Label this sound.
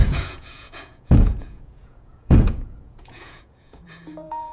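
door knock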